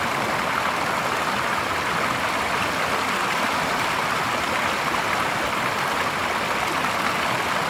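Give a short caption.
A small cascade of stream water splashing steadily into a shallow pool, with an even, unbroken rush of flowing water.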